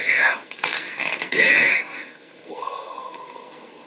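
A person whispering and breathing close to the microphone in a few short breathy bursts, with a faint steady tone in the last second or so.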